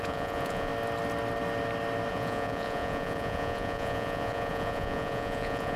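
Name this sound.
liquid pouring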